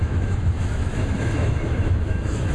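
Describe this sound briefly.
Loaded double-stack intermodal well cars rolling past: a steady heavy rumble of steel wheels on rail.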